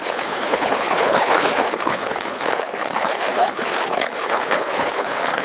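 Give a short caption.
Continuous crackly rustling of brush and pine branches brushing past a horseback rider on a narrow trail, full of small sharp ticks.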